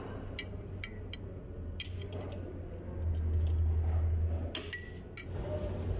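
Suzuki APV rear drum-brake shoes and their steel springs clinking against each other and the backing plate as they are handled and lifted off: about half a dozen sharp metallic clinks, some ringing briefly. A low steady hum runs underneath, louder between about three and four and a half seconds in.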